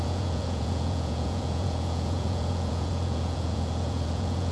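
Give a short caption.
Light aircraft's piston engine and propeller droning steadily in flight, a constant low hum with a wash of noise above it.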